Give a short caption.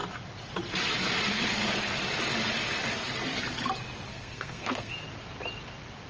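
Water poured from one plastic bucket into another, filling it to the level of a concrete-mixing paddle.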